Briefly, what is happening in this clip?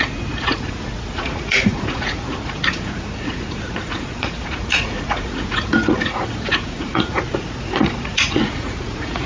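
Close-up eating sounds over boiled seafood: chewing.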